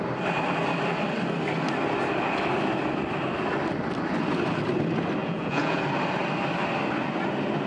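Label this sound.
roller coaster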